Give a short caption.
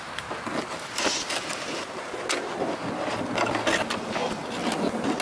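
Screwdrivers working the screws of a car's rear license plate loose: scattered light metallic clicks, ticks and scrapes of the blade in the screw heads and of the plate being handled.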